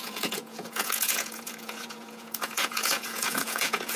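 Scissors snipping through packing tape along the seam of a cardboard shipping box, then the tape crackling and the cardboard flap rustling as it is pulled open by hand: a run of irregular sharp clicks and crackles.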